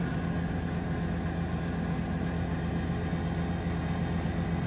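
Emeril Lagasse air fryer oven running mid-cook: a steady whir of its convection fan with a constant low hum.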